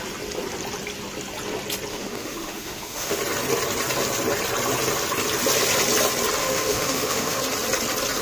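Tap water running and splashing as it is poured through a diesel car's intercooler to rinse it out, growing louder about three seconds in.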